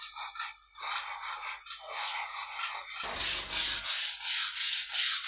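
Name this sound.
hand saw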